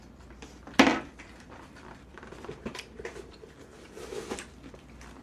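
Tableware clatter at a meal: one sharp knock about half a second in, such as a utensil set down against a dish, then scattered lighter clicks and handling noises.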